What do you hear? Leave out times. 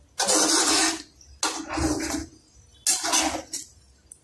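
Slotted spatula stirring chicken curry gravy in a nonstick wok.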